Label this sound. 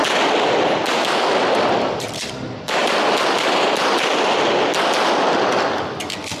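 gunfire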